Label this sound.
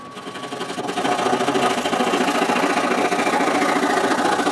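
hand saw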